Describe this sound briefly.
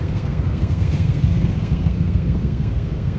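Steady low rumble of street traffic mixed with wind buffeting the microphone.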